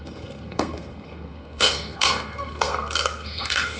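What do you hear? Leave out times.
Crisp puri shells cracking as fingers break holes in their tops.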